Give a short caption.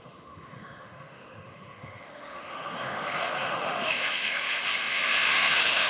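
Radio-controlled model jet's turbine engine on its takeoff run and climb-out.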